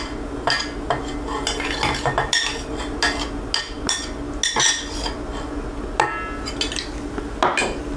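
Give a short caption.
A utensil scraping and clinking against a bowl as a sour cream and egg mixture is spooned in, with many irregular clicks and knocks. A steady low hum runs underneath.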